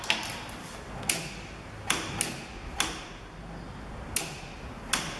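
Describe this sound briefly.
Ratchet clicking in irregular runs of sharp clicks as the suspension drop link's nut is run up on the strut.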